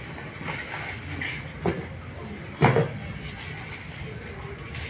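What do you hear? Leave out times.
Unboxing handling sounds: a cardboard box and hard plastic tripod parts being picked up and set down, giving scattered clicks and knocks.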